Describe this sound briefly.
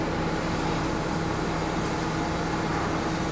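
Heavy construction machinery running steadily.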